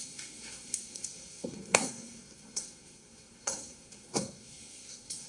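Metal-on-metal clinks and taps as a hand tool works the alignment screw out of a stainless steel pump motor housing and the tool and screw are set down on the bench. It comes as a scattered series of sharp clinks, the loudest about one and a half seconds in.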